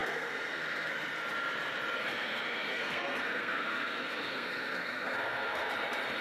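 O-gauge model steam locomotive's onboard sound system playing a steady steam hiss, swelling louder near the end.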